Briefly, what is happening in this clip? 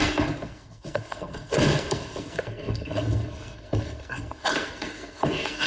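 Irregular knocks, clicks and rubbing as a plastic leaf-blower housing and hand tools are handled and set down on a tabletop.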